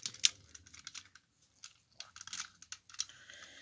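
Light plastic clicks and taps from a Masterpiece Grimlock action figure being handled as its clear plastic sword is fitted into its hand. One sharper click comes about half a second in.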